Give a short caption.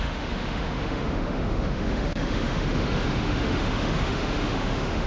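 Sea surf breaking and washing up over a pebbly beach.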